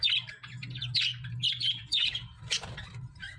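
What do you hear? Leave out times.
A flock of budgerigars chattering together: a constant stream of many overlapping short chirps and warbles, with a low hum underneath for most of it.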